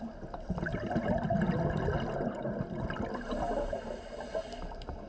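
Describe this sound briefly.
Scuba regulator breathing heard underwater: the gurgling, rumbling bubbles of exhaled breath, rising and fading.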